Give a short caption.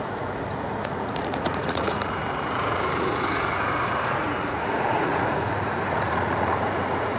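Night insects, crickets, trilling steadily on several high pitches over a steady low rumble, with a few faint clicks.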